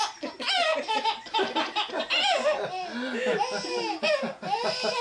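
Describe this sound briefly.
A baby laughing hard, over and over, with adults laughing along.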